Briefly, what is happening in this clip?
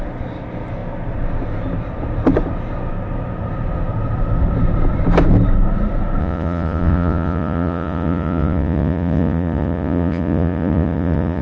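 Electric commuter train standing at a platform with a steady hum.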